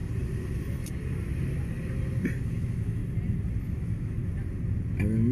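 Steady low rumble of a car heard from inside its cabin, from the back seat.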